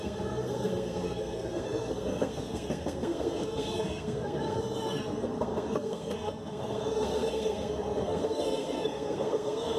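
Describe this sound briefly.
An intermodal freight train's trailer and double-stack container cars rolling past close by: a steady, unbroken noise of steel wheels on rail with a steady hum and a faint repeating clatter.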